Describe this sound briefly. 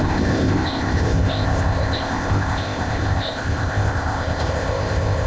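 Kubota DC93 combine harvester running steadily while it cuts rice, its diesel engine and threshing machinery humming and growing gradually louder as it approaches.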